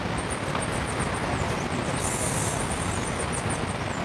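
Steady rushing outdoor background noise, heaviest in the low end, with faint high chirps throughout.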